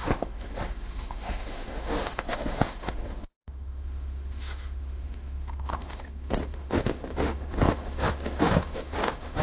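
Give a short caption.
Close-up biting and chewing of balls of packed shaved ice: a dense, continuous run of crisp crunching and crackling.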